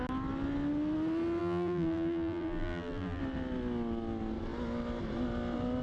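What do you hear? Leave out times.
Superbike engine heard from on board at high revs.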